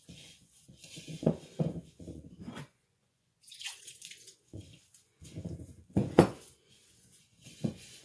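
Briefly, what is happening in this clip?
A hand rubbing and gathering damp semolina in a ceramic bowl to form rechta dough: irregular scraping and soft knocks of fingers and grains against the bowl.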